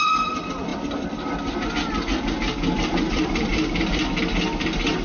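Machinery running with a steady rhythmic clatter, several beats a second, opening with a brief loud high-pitched tone that lasts about half a second.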